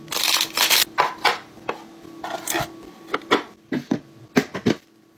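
Plastic food packaging crinkling in the hands, then a hard plastic storage container tapped and set down on a countertop, giving a quick series of sharp clicks and knocks.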